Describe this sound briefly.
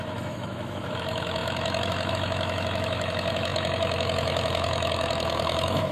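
Diesel tractor engine running as it tows a heavily loaded sugarcane trolley, getting louder as it comes close and passes. The engine note dips and picks up again a few times.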